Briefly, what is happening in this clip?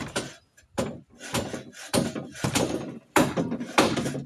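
Bow saw cutting through a eucalyptus pole.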